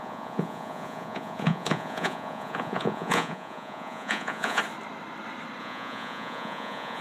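The chrome latches and plastic lid of a Bell & Howell 1680 16mm projector's case being unclipped and lifted off: a string of sharp clicks and knocks, the loudest about three seconds in, with a couple more near the end.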